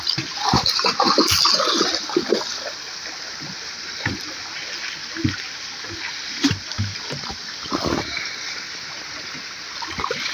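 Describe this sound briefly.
Shallow river water flowing steadily.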